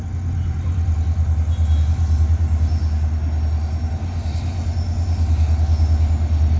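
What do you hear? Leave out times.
Diesel locomotive hauling an automobile carrier train, approaching and passing close.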